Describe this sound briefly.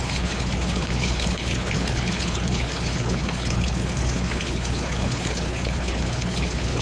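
Heavy rain falling steadily, with many small drop ticks against the window glass, over a steady low hum.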